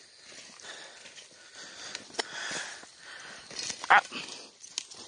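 Footsteps and rustling on an outdoor dirt path as a person walks, with a few sharp clicks among them.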